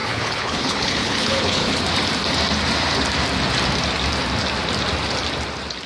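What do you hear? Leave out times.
Steady rain falling on a wet asphalt road, a continuous even hiss.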